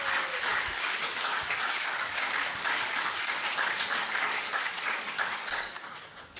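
Audience applauding, a dense patter of many hands clapping that dies away about six seconds in.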